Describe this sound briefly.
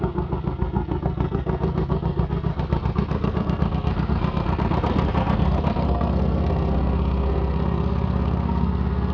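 Vincent 1000cc V-twin motorcycle engine with an open straight-through exhaust, running under way with its chokes turned off.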